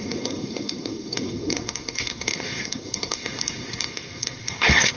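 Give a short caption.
Irregular crinkling, tearing and light clicking handling sounds.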